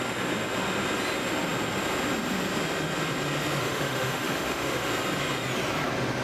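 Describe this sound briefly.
Manurhin KMX 432 Swiss-type CNC lathe running: a steady mechanical whine and hum with cutting and coolant noise.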